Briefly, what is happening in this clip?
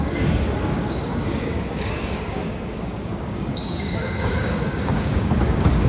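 Sounds of a basketball game in an echoing gymnasium: the ball bouncing on the hardwood court amid the general noise of play.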